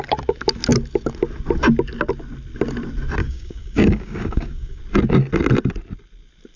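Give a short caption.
Water splashing and slapping against an action camera at the water surface, in loud sharp strokes.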